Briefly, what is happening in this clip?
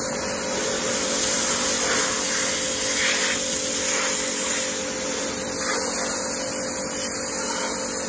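Pressure washer jet spraying cast iron stove panels: a steady hiss with faint steady tones underneath.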